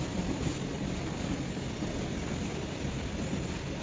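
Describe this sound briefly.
Freight train of covered wagons rolling past on the rails: a steady heavy rumble of wagon wheels on track.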